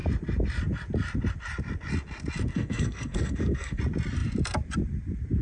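Pencil scratching and rubbing over a sheet on a wooden table as lines are drawn along a ruler, in quick short strokes that stop near the end. A gusty low rumble of wind on the microphone runs underneath.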